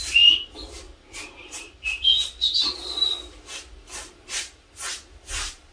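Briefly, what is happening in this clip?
Paintbrush stroking urethane onto a wooden door jamb.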